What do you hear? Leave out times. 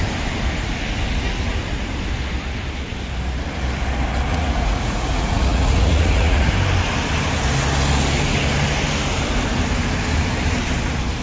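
Street traffic passing on a wet road.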